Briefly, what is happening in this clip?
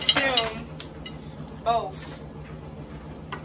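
A steady low hum under plastic rustling and handling sounds as a bag of bell peppers is moved about on a counter.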